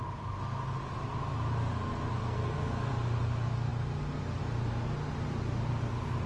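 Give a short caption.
Daegu Metro Line 3 straddle-beam monorail train pulling into an elevated station and stopping at the platform.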